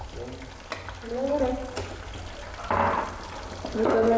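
Featherback fish cakes frying in a pan of hot oil, a steady sizzle, with a few light clicks of utensils.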